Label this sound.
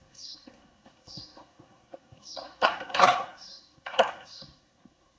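bird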